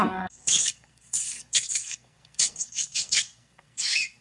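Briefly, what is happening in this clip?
Dairy cows mooing: several long, drawn-out calls that bend up and down in pitch, one after another.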